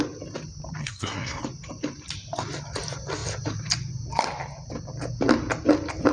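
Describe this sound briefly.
Close-miked, wet mouth sounds of a person eating spicy food with his hands: chewing, lip smacks and sucking at his fingers, as many quick irregular clicks and smacks.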